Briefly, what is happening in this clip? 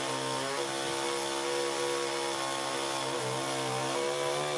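A two-stroke chainsaw revving up and down.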